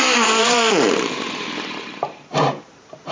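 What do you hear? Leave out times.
Electric disc sander whining against a wooden table leg, its pitch dipping as it is pressed in under load.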